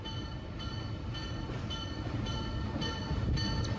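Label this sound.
diesel locomotive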